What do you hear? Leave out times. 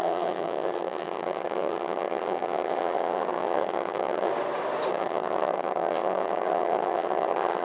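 MAN Lion's City G articulated city bus heard from inside while driving: drivetrain whine rising and falling in pitch as the bus speeds up and slows, over road noise. Scattered short rattles and clicks from the cabin.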